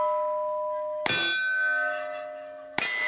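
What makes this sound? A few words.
revolver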